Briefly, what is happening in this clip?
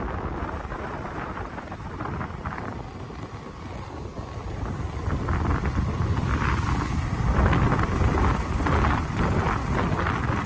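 Motorcycle on the move, its engine running under a steady rushing noise.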